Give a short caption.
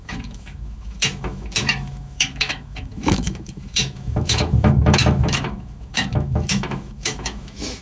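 Socket torque wrench tightening the cylinder head nuts of a Citroën 2CV engine.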